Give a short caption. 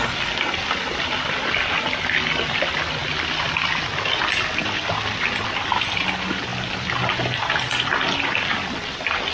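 Water-wall fountain: water running down a stone wall and splashing steadily into a koi pond.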